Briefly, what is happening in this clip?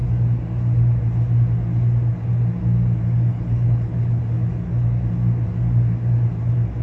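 Steady low mechanical hum with a slight waver in strength.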